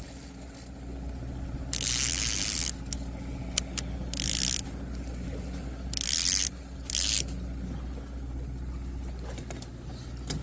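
Boat's outboard motor running steadily at trolling speed, a constant low hum, with four short scraping hisses between about two and seven and a half seconds in.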